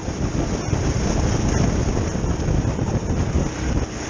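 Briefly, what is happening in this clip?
Onboard sound of a go-kart at racing speed: the kart's engine running hard under heavy wind rush on the microphone.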